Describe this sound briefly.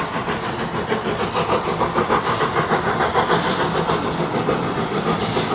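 A steam-hauled train approaching, not yet close.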